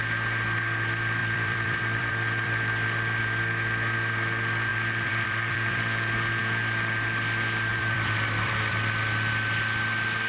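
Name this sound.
RC plane motor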